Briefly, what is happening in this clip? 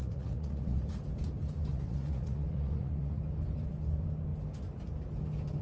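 Scania K360iB coach under way: a steady low engine hum with road noise, scattered rattles and clicks.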